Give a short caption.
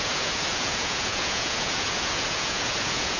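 Steady FM receiver hiss from an RTL-SDR tuned to the D-Star-ONE Sparrow CubeSat's 435.7 MHz downlink.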